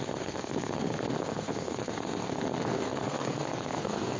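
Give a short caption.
Heavy rain falling steadily on trees, leaves and wet ground: a dense, even hiss of rain with individual drops ticking close by.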